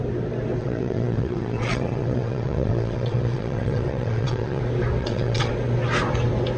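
Knife cutting along the back of a whole cobia being filleted, with several small clicks and scrapes over a steady low hum.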